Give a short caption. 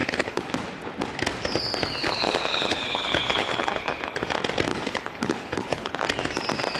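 Fireworks display with continuous crackling and popping bursts.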